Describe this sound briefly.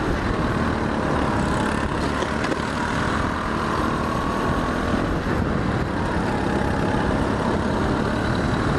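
Racing kart engine running hard, its pitch rising and falling over and over as the kart accelerates down the straights and lifts for corners.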